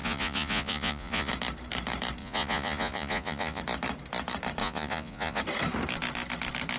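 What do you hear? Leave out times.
Dot matrix printer printing: a fast, even rasp of print-head pin strikes that runs on steadily, broken by a few short pauses.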